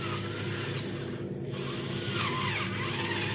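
Small electric pepper mill's motor whirring faintly and steadily as it grinds black pepper.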